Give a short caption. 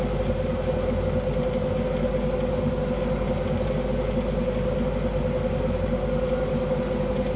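Sailboat's auxiliary engine running steadily while motoring in a calm, a loud, even drone with a constant hum.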